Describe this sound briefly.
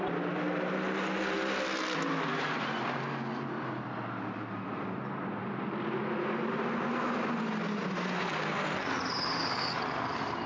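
Race cars going past at speed one after another, their engine notes swelling and falling away with each pass, with several passes in a row.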